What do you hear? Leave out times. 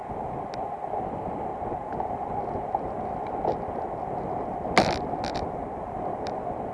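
Steady rush of wind and tyre noise from road bicycles riding in a group on asphalt, with a few sharp clicks.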